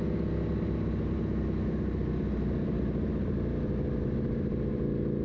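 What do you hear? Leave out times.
KTM 890 Duke R's parallel-twin engine under way.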